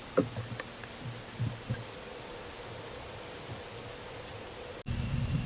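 Night insects trilling steadily at a high pitch, faint, becoming louder about one and a half seconds in and dropping back near the end, with a few faint soft knocks.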